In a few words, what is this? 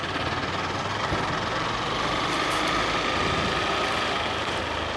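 motorcycle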